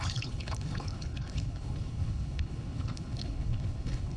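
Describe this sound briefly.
Raw fish being pulled apart by hand: small wet clicks and ticks of fingers picking at the flesh over a steady low rumble of wind and water.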